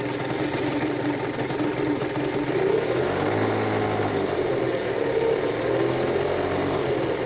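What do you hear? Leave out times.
Scooter engine running on its centre stand in a test run after the variator cover has been refitted.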